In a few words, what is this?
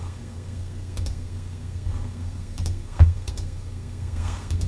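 computer mouse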